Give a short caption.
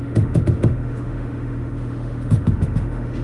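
Light fingertip taps and clicks in short clusters, as fingers dab eyeshadow from a palette and swatch it onto the back of the hand, over a low steady hum.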